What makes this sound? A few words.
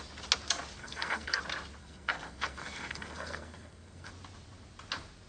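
spray bottle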